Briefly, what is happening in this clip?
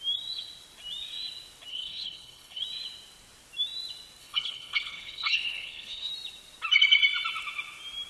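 Male bald eagle calling: a run of soft, high piping notes.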